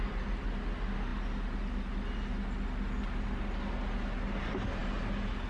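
Steady low hum of a parked car running, heard from inside its cabin, with a short faint knock about four and a half seconds in.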